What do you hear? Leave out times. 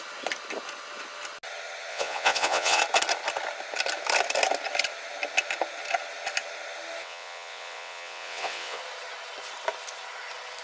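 Red metal corner clamps being handled and clipped onto the edges of wooden board panels.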